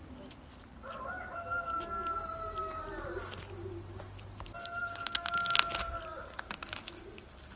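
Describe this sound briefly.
Tabby cat chewing and tearing at a dead pigeon, with sharp crunches scattered through.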